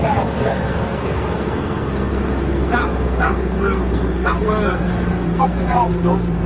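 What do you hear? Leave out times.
Inside the cabin of a 1969 Land Rover on the move: a steady, noisy engine and drivetrain drone.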